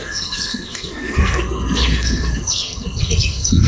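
Small birds chirping in the background, a steady run of short, quick calls; a low rumble comes in near the end.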